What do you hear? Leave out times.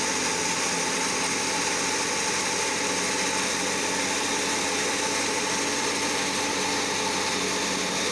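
A belt-driven wheat thresher running with a steady, even mechanical drone while wheat sheaves are fed into it.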